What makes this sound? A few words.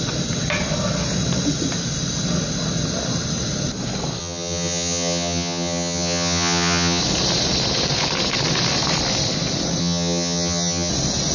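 cooking pot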